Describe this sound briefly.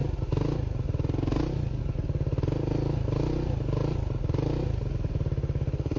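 Dirt bike engine running at low speed while the bike circles tightly around cones.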